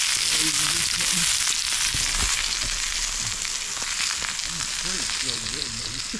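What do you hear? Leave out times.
Steak sizzling over a campfire.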